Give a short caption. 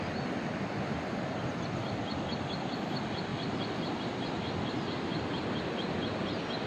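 A stream rushing steadily.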